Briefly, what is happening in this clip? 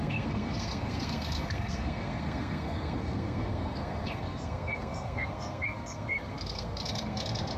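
Nightingale singing from a thicket: scattered short whistled notes.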